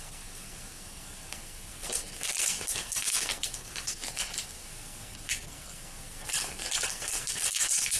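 Crinkly plastic packet of sweets being handled and worked open, crackling in short irregular bursts that begin about one and a half seconds in.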